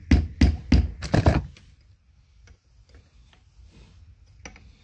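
A steel screwdriver tapping sharply against the aluminium case of a Hydro-Gear ZT-2800 transmission, about seven quick strikes in the first second and a half, then only faint ticks. The screwdriver is being worked into the gasket seam to wedge the case halves apart.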